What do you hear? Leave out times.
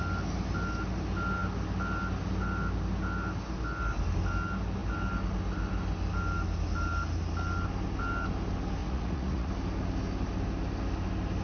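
Heavy diesel engine of a Volvo motor grader running loud and steady while its reversing alarm beeps at an even pace.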